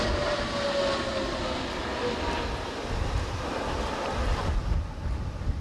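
Boeing 777-300ER's twin GE90 jet engines on landing approach: a heavy rumble with an engine whine falling in pitch over the first two seconds or so, and the higher hiss dropping away near the end. Strong wind buffets the microphone.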